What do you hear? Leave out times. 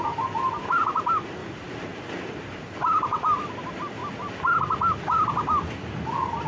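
Zebra dove (perkutut) singing.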